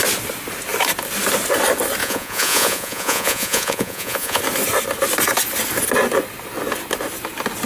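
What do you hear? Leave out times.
A USB cable being handled and tucked into a plastic car centre console around its USB port.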